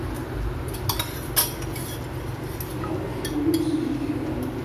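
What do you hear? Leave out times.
A perforated steel skimmer clinking against the inside of a stainless steel pressure cooker while boiled sweet potato pieces are scooped out: a handful of sharp metal clinks, spread irregularly, over a steady low hum.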